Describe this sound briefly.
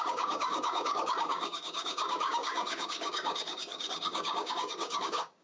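Hand file scraping across the steel of a small axe head in quick, steady strokes, knocking down a ridge on the head.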